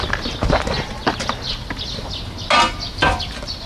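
Footsteps on rough ground and the handling of a heavy tarpaulin cover, a string of irregular light knocks and scuffs, with a louder rustle of the tarp about three quarters of the way through.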